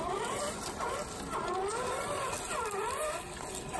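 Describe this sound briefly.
Electric motor and gear drive of an RC4WD TF2 LWB scale crawler whining, the pitch rising and falling over and over as the throttle is worked on the trail. Scattered clicks and patter from the tyres and chassis sit underneath.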